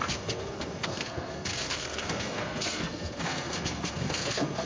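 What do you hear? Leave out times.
Table football in play: the metal rods sliding and spinning and the ball knocking against the players and the table walls in a quick, irregular run of clacks, over a steady background din of voices.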